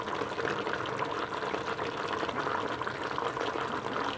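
Chicken and sauce simmering in the open pot of a Moulinex Cookeo multicooker on its browning setting: a faint, steady bubbling.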